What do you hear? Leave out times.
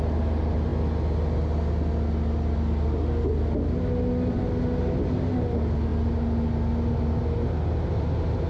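Diesel engine of a tracked log loader running steadily, its note shifting a little.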